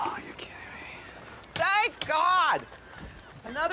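Voices from a film scene: a faint breathy whisper at the start, then a loud, high-pitched shouted exclamation about two seconds in, with speech starting again near the end.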